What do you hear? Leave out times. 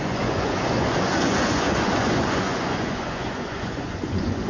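Ocean surf washing over the rocks of a jetty and up the beach, with wind buffeting the microphone.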